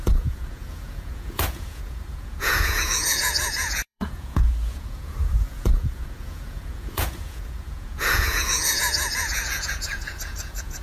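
Six sharp knocks, the first two close together, with two longer stretches of hissing, breathy noise in between.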